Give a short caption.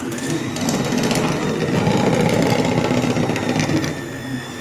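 Electric hand mixer running with its beaters in cake batter, mixing flour into creamed margarine and eggs: a steady motor whine that swells and dips as the beaters move through the bowl.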